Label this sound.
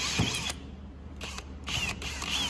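drill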